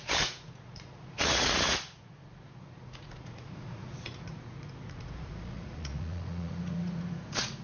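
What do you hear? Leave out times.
Cordless impact driver hammering bolts tight on bearing mounts.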